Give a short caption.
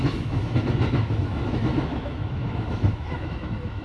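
JR 205 series electric commuter train running at speed, heard from inside the front car: a steady low rumble with the clickety-clack of the wheels over rail joints at irregular intervals.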